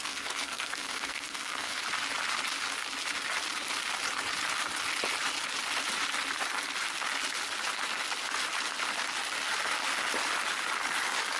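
Steady gritty crunching and crackle of movement over a rough sand-and-brick path, with a faint steady hum underneath.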